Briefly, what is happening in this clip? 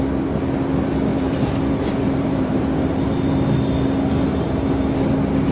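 A steady machine hum over room noise.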